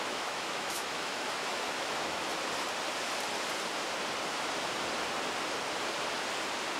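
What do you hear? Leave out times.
Steady, even rushing noise of outdoor ambience at the cliff, with no rise and fall, and a few faint ticks here and there.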